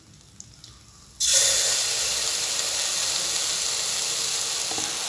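Cake batter sizzling in hot oil in a kadai. The sizzle starts suddenly about one and a half seconds in and then holds steady.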